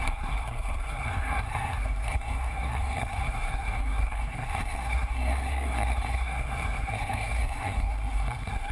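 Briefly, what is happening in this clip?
Cagiva Elefant 900 motorcycle ridden slowly, its V-twin engine running steadily with a deep, even rumble.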